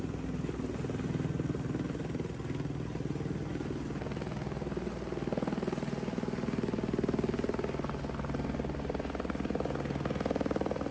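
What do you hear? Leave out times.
Helicopter rotor and turbine running steadily overhead, hovering while it lifts a cow slung on a long cable.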